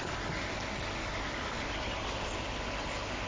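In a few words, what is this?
insect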